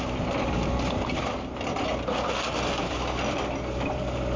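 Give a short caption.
Link-Belt hydraulic excavator demolishing a brick house: its diesel engine runs steadily underneath while wood framing cracks and splinters and brick and debris crash and clatter down in repeated, irregular impacts.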